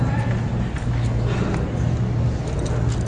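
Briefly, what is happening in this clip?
Hall ambience with a steady low electrical hum, faint voices in the first moment and a few short, light clicks and taps.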